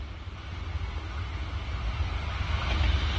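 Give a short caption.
A freight train hauled by two Class 4700 electric locomotives passes: a loud steady rumble and rattle of locomotives and wagons on the rails, with wheels squealing at times.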